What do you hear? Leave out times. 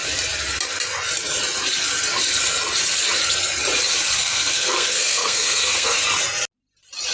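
Masala paste of tomato, cashew and almond sizzling in hot oil in a pressure cooker, with a spoon stirring and scraping it against the pot.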